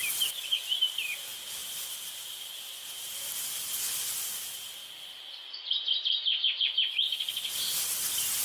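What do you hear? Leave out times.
Outdoor grassland ambience: a steady high hiss and a thin continuous high tone.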